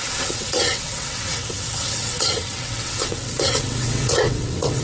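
Metal spatula stirring and scraping in a wok of frying chicken, pork and long beans, with several sharp clinks against the pan over a steady sizzle.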